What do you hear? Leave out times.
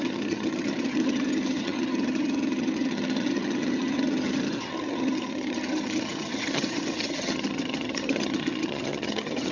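Dirt bike engine running at low to moderate revs on rocky single track, the throttle opening and closing so the pitch rises and falls, with a few brief drops where the rider backs off.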